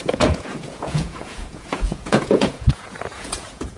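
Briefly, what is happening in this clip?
VHS tapes and their cases being handled: irregular clicks, light knocks and rustling as they are picked up and turned over.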